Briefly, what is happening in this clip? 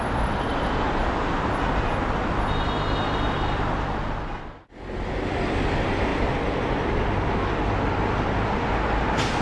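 Steady road and traffic noise while driving through city streets, with the rumble of vehicles all around.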